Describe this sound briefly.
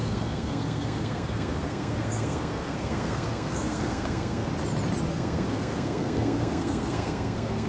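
Countryside ambience.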